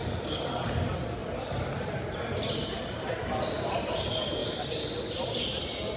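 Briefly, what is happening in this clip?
Basketball game in an echoing gymnasium: the ball bouncing on the hardwood floor amid players' indistinct shouts.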